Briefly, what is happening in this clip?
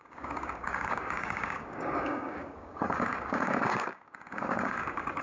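Airsoft rifle firing several bursts of rapid automatic fire, a fast even rattle of shots.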